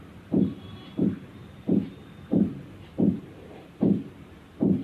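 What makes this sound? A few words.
spatula on pan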